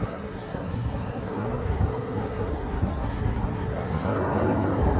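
McDonnell Douglas MD-11 jet passing overhead: a steady distant jet engine rumble that grows slightly louder near the end, with wind buffeting the microphone at the start.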